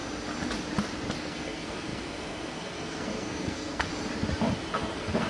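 Doosan Puma 2600 CNC lathe running with a steady hum, its tool turret moving with a few sharp clicks about half a second in and a series of clunks near the end.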